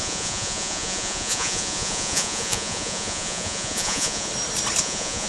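Steady rushing noise of an airliner cockpit in flight, engines and airflow blended into an even hiss with a faint high steady tone. A few brief clicks come from about one and a half seconds in.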